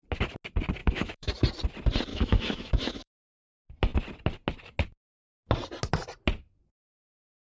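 Chalk scratching and tapping on a chalkboard, like quick handwriting, in three bursts of rapid strokes.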